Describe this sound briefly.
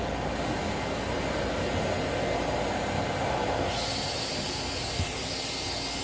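Vacuum cleaner with a brush nozzle running steadily, sucking dust and lint out of the open top of a sewing machine.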